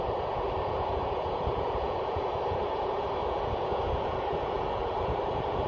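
Steady static hiss from an Icom IC-2730A FM receiver with its squelch open, tuned to the SO-50 satellite with no signal coming through. Wind buffets the microphone underneath.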